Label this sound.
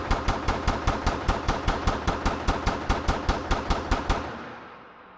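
pistol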